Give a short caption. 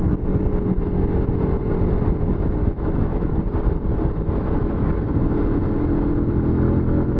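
Motorcycle engine running under way as it is ridden, its note rising and falling with throttle and gear changes.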